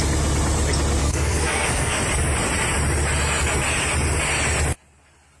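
Caterpillar 345 excavator's diesel engine running steadily and loudly, close by, with a rushing noise over it. The sound cuts off abruptly about four and a half seconds in, leaving only a faint low background.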